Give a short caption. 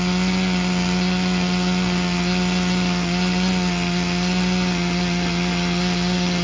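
Petrol chainsaw with a tungsten-tipped chain running at full throttle, cutting through a large log.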